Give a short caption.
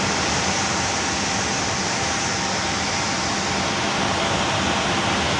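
Rice milling unit machinery running: a loud, steady rushing whir of the mill and its handling equipment.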